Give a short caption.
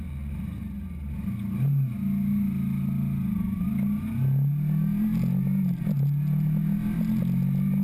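Kawasaki sport motorcycle engine idling.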